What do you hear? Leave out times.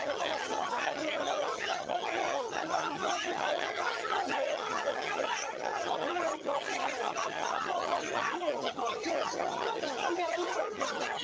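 Several people talking over one another: continuous, overlapping chatter with no clear words.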